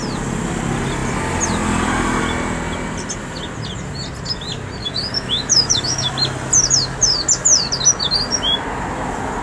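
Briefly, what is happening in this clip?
Small green caged songbird twittering.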